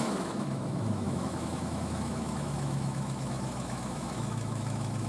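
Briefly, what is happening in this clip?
A 5.9 L Magnum V8, bored .030 over, running through a temporary straight-pipe exhaust.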